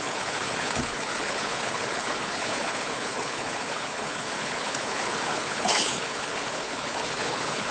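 Heavy downpour on a vehicle, heard from inside the cabin as a steady hiss of rain, with a short louder rush about six seconds in.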